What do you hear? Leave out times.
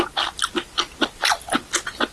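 Close-miked ASMR chewing of boiled snail meat.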